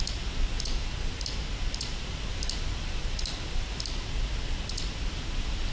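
Computer mouse clicking: about eight faint, short clicks at an even pace, a little under a second apart, over quiet room tone.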